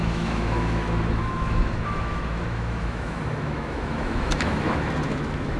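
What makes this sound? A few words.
door knock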